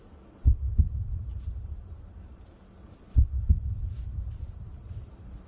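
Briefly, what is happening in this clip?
A cricket trilling steadily.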